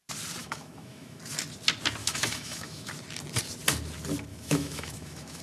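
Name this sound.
handling noise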